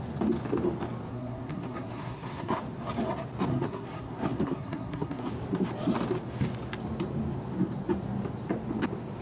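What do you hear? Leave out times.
Hand-handling noise of a thin metal airbag lid plate and a plastic dashboard: scattered light clicks, knocks and rubbing at an irregular pace.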